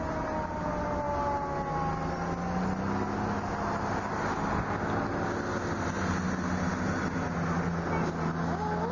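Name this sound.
siren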